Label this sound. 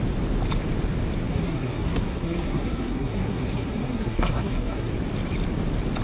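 canoe paddling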